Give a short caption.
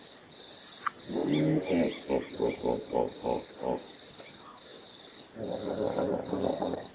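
Hippopotamus calling.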